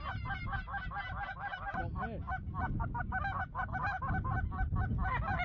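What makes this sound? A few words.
goose call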